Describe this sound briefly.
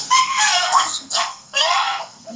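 Black pug puppies yipping and whining.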